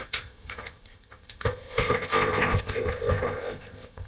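Wire coat hangers being pushed along a wardrobe rail, scraping and rattling against the rail and each other for a couple of seconds after a short pause.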